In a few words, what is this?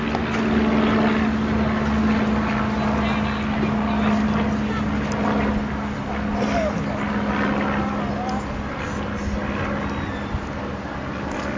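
horse hooves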